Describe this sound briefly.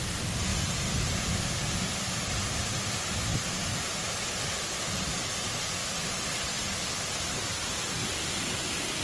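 Selvallafoss waterfall heard from just behind its falling curtain: a steady, loud rush of falling water and splashing spray. Gusts of wind buffet the microphone with an uneven low rumble.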